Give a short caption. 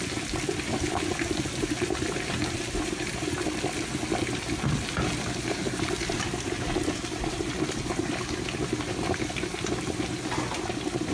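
Sauce and sausage pans simmering and sizzling on the stove, a steady bubbling hiss.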